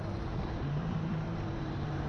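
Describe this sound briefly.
Snowmobile engine running under way.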